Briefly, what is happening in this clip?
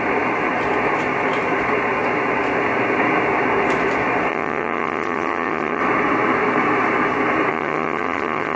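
Steady hiss and static from a Kenwood TS-950SDX HF receiver on an open 11.330 MHz upper-sideband aeronautical channel with nobody transmitting.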